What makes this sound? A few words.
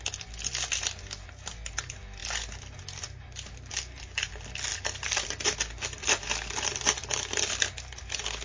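foil wrapper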